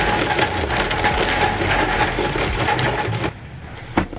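Charcoal briquettes pouring from a bag into a metal charcoal grill, a continuous rattling clatter that stops abruptly about three and a half seconds in. A single sharp knock follows shortly before the end.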